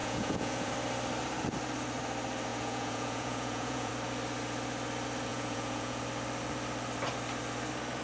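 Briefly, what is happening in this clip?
Engine of a 2007 JLG 800AJ articulating boom lift running steadily while the platform is lowered and swung on its hydraulics.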